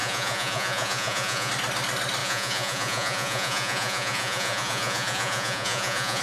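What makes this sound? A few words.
motorcycle engine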